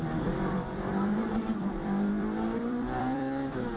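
Competition car's engine heard from inside the cabin, revving hard under acceleration: its pitch climbs, drops sharply about two seconds in at a gear change, climbs again and drops once more near the end.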